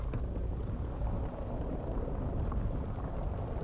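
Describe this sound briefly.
Taxi driving through city streets, partly over cobblestones: a steady low rumble of tyre and engine noise with wind buffeting the microphone.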